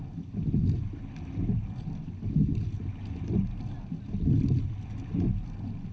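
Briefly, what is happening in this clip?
Rowing quad scull under way.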